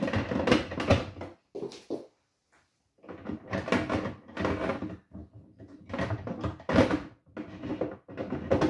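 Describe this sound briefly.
Knocks, clicks and rattles of a Bosch dishwasher's wire racks and plastic parts being handled.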